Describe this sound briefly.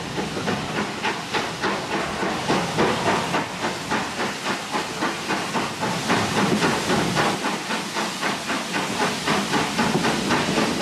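BR Standard Class 4 2-6-0 steam locomotive hauling its train, its exhaust chuffing in a quick, steady rhythm over a constant hiss of steam, heard from a carriage window behind the engine.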